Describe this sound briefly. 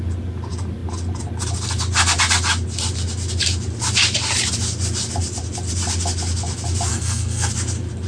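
Gloved fingers rubbing paint across a canvas.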